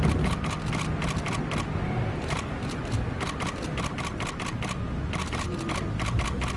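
Still-camera shutters firing in rapid bursts: clusters of quick clicks, several a second, one volley after another.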